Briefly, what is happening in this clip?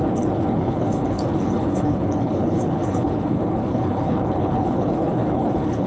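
Car driving at highway speed, heard from inside the cabin: steady road and engine noise.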